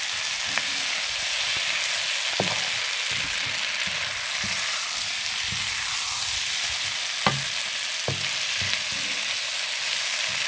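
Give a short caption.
Sliced beef and vegetables sizzling steadily in an electric wok as they are stir-fried, with a plastic spatula now and then scraping and knocking against the pan.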